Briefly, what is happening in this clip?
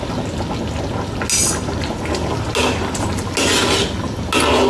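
Metal ladle and spatula stirring and scraping in a wok of simmering curry.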